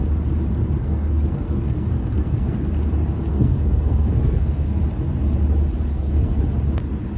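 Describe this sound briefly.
Steady low rumble of a car driving on a freeway, heard from inside the cabin: engine and tyre noise on wet pavement.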